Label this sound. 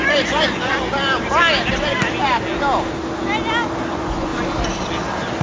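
voices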